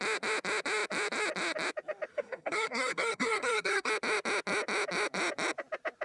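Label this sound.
duck call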